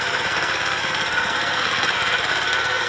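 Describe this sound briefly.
Single-cylinder diesel engine of a two-wheel walking tractor running hard while pulling a loaded rice trailer through deep mud. The engine note changes abruptly several times as different shots are cut together.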